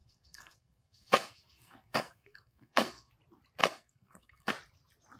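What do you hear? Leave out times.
Shallow canal water splashing and sloshing as men wade and work a hand net through it.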